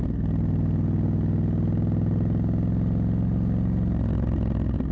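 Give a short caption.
Triumph Scrambler 1200 XC's parallel-twin engine running under way through city traffic, its pitch stepping at a few brief breaks as gears change.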